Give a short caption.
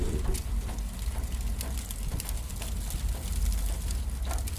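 Cardboard burning: irregular crackling and light snapping over a low steady rumble.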